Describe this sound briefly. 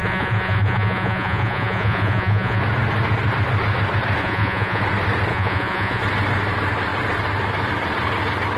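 A freight train passing close by. The diesel locomotives' engines give a steady low drone over rolling noise, and the sound slowly fades as the boxcars follow them past.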